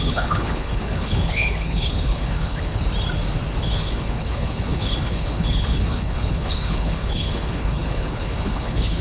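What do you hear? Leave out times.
Steady chirring of insects such as crickets, with a regular pulsed chirp.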